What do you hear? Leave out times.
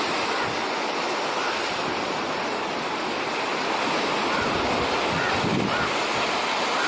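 Sea surf washing steadily, with wind on the microphone and a few low wind thumps.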